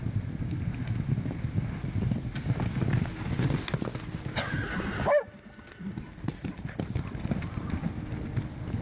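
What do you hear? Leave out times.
Loose horses galloping and cantering, their hoofbeats drumming on soft sandy ground.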